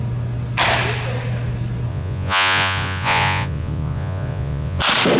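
Four short swishes of a baseball bat swinging through the air: one about half a second in, two close together near the middle, and one near the end, over a steady low hum.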